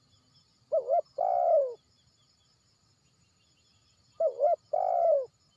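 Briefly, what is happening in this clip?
Spotted dove cooing.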